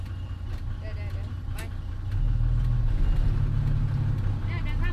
Amphoe Phunphin, Chang Wat Surat Thani, Thailand - Bus in Surathani - dick und rot und uralt
A bus from the train station to the center of Surathani. The vehicle is amazing, around 50 years old, very slow, a beautiful sound, picking up people wherever someone shows up.
5 August 2017